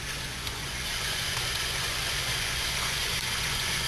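A 4x4 off-road vehicle's engine idling steadily.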